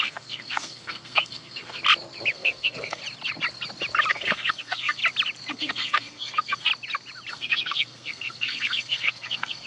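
A flock of young chickens peeping and chirping in quick, overlapping calls while they peck at food on the ground.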